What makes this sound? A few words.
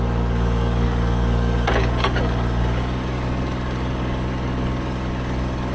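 excavator engine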